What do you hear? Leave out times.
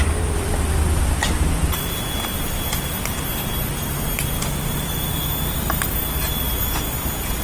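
Folding knife whittling a wooden stick.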